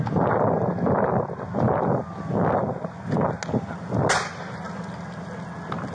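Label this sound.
vehicle fire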